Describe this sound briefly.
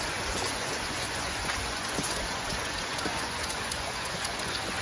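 Shallow rocky stream running: a steady rush of flowing water.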